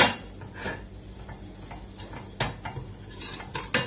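Metal spoon stirring a thick flour-and-semolina paste toasting in oil in a small stainless-steel pot, with a few sharp clinks and scrapes of the spoon against the pot, the loudest just after the start.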